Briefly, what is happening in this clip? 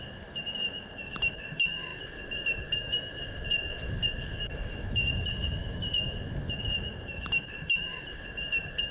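Steady chorus of crickets or similar insects: an unbroken high trill with a lower steady hum under it and short chirps and ticks on top.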